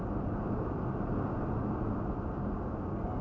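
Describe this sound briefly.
Steady road and engine noise inside a Toyota Tacoma pickup's cab while cruising on the highway: an even low rumble with a constant hum, unchanging throughout.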